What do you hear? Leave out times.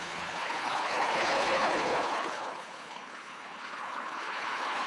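Heavy trucks passing on a road.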